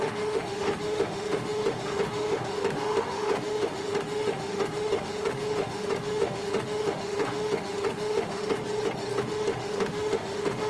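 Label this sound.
printer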